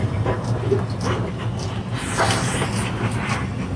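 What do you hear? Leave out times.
Metal scraper prying and scratching up glue-softened old vinyl floor tile: irregular scraping and clicking over a low steady hum.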